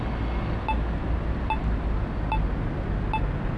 Aalst, België - Red light
A red light regulates the traffic for blind people.